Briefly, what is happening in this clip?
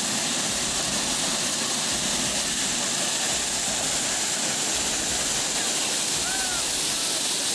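Steady rushing roar of a waterfall.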